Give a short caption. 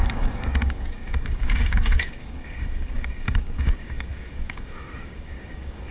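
Mountain bike riding fast down dirt singletrack: wind buffeting the microphone as a low rumble, with tyres crunching over the dirt and scattered rattles and clicks from the bike.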